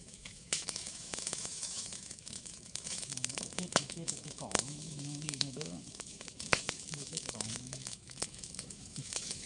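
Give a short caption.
A pile of dry brush and branches burning, crackling with many sharp pops.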